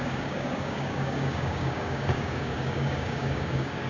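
Steady low hum with an even hiss, and one faint click about two seconds in.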